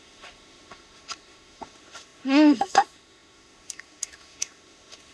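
Drinking and eating sounds: light mouth clicks and small sips from a metal camping pan. A short hummed vocal sound comes about two and a half seconds in, right before a sharp click, and a few more light clicks follow.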